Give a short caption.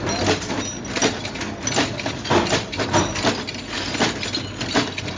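Small metal bulb-holder shells clinking and jangling as they are stirred around in a sheet-metal feed tray, over the steady rapid clatter and low hum of the bulb-holder making machine running.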